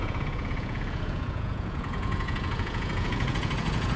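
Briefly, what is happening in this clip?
Vehicle engine running with road noise while driving along a street.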